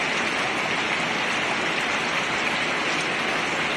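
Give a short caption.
Steady heavy rain, drops splashing into water in a plastic tub.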